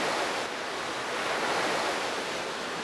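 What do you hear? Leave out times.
Sea waves breaking and washing up a sandy, pebbly beach.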